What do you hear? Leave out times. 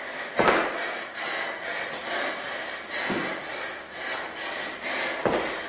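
Hard, rhythmic breathing of a woman exercising, heard close on a clip-on microphone, each breath a short puff.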